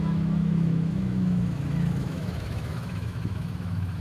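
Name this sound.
vehicle engine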